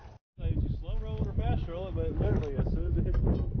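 Voices talking, not made out as words, over steady wind noise buffeting the microphone; the sound drops out completely for a moment about half a second in.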